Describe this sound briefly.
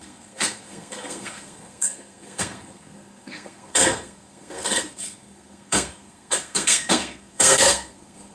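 A kitchen wall cupboard opened and metal pots handled.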